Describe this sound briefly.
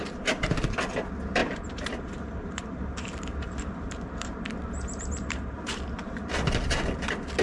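Blue jay foraging at a stone bowl feeder, its beak and feet making scattered clicks and taps on sunflower seeds and peanuts, with a few louder clusters of tapping.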